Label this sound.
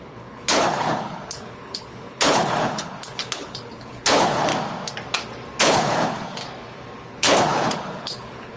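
pistol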